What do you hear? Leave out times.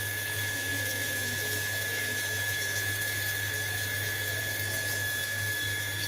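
Eggs frying in hot oil in a kadai over a gas burner, a steady even sizzle with a faint steady high tone underneath.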